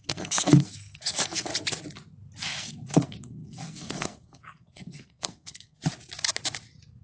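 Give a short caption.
Handling noise from the camera being held and positioned: fingers rubbing and scraping over the device near its microphone, with irregular bumps and knocks.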